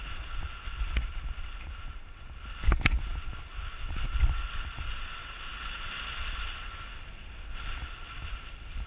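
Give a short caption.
Mountain bike riding down a dirt trail, heard from a helmet-mounted GoPro: wind on the microphone and tyre rumble, with knocks as the bike hits bumps.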